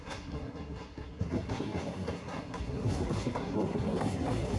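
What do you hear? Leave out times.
Seoul Metro Line 2 electric trains passing: the first train's wheels squeal high-pitched on the curve as it draws near.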